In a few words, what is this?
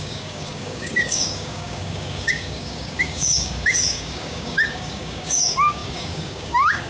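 parakeet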